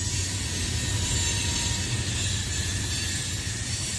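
Freight train cars rolling past on the grade: a steady low rumble with an even hiss above it.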